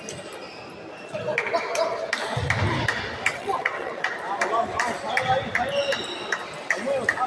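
Table tennis balls clicking off tables and rackets in an irregular stream of sharp ticks, from this table and neighbouring ones, in a large hall. Voices talk underneath from about one and a half seconds in.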